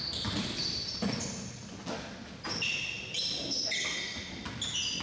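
Basketball game in a gym. Sneakers squeak on the court in many short, high squeals, a ball bounces, and players' voices can be heard faintly. It all echoes in the large hall.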